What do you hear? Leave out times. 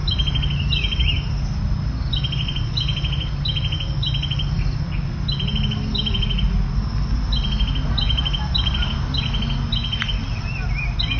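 Outdoor ambience.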